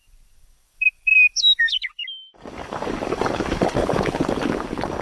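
Birds chirping in short whistled phrases. About two and a half seconds in, a dense crackling, crumbling noise of breaking stone and falling rubble starts; it is the louder of the two sounds.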